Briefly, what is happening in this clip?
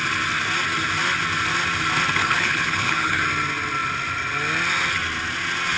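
Snowmobile engine running as the sled rides along a trail.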